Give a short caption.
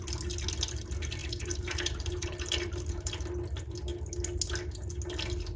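Diesel mixed with old gear oil trickling and dripping out of the Mity Kat dozer's rusty gearbox housing, a faint steady run of liquid with small drips throughout, over a steady low hum. The diesel poured in to flush thick old oil is coming out through the housing.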